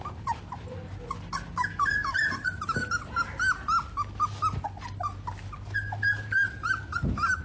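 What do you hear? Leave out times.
A litter of four-week-old sheepadoodle puppies whining, with many short high-pitched calls overlapping one another.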